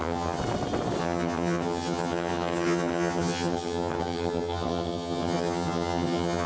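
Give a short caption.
Hubsan X4 quadcopter's motors and propellers whining close to the microphone, their pitch wavering up and down as the throttle changes, over a rushing noise.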